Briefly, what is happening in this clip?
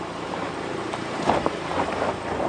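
Mercedes GLC SUV driving slowly over a rough dirt track, with a steady drivetrain hum and tyres crunching on dirt and stones.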